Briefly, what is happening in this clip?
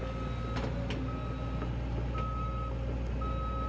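The Isuzu four-cylinder turbo diesel of a 2005 JCB JS160NC excavator runs steadily while the machine works its boom and bucket.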